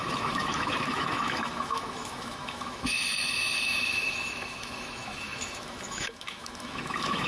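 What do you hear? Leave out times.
Scuba regulator breathing underwater: hissing inhales with a steady whistle-like tone alternate with longer rushes of exhaled bubbles, about three breaths in all. Two sharp clicks.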